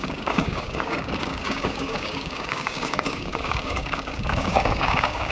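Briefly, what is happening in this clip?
Enduro mountain bike rolling down a rocky, leaf-strewn singletrack: tyres crunching over loose stones and dry leaves, with a continuous run of small knocks and rattles from the bike.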